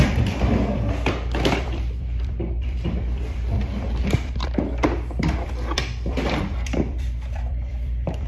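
Large cardboard furniture box being handled and broken down: irregular scraping and rustling of cardboard with scattered sharp clicks and knocks.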